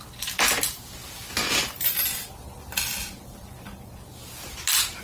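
Light clicks and clinks of small fishing tackle being picked out of a plastic tackle box and handled, with two sharper knocks, one under half a second in and one near the end.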